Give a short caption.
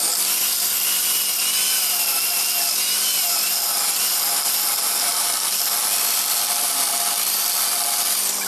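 Corded electric chainsaw running under load, its chain cutting through a thick wooden table-top slab with a steady motor hum.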